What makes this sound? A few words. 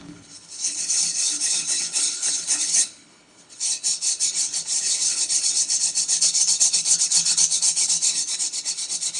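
scouring pad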